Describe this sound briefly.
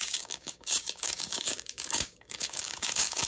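Shiny Topps Chrome trading-card pack wrapper torn open and crinkled by hand.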